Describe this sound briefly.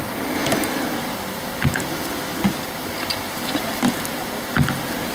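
Fingertip taps on a tablet's touchscreen: a handful of light, sharp clicks, some in quick pairs, over near-silent room tone.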